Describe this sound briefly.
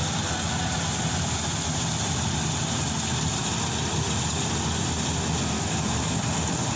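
Kartar 4000 combine harvester's diesel engine running steadily under load as it cuts and threshes wheat. A low, even engine drone sits under a steady high rushing hiss from the machine's threshing and cleaning works.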